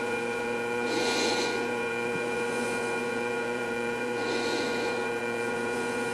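Steady electrical hum made of several fixed tones, with faint hiss that swells softly twice.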